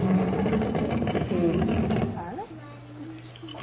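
A loud, rough roar with wavering pitch that dies down about two and a half seconds in, leaving a low steady hum.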